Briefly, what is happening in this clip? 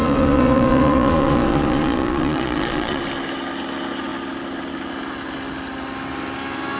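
Supercar engines in a drag race.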